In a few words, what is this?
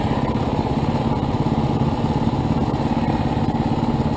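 motorcycle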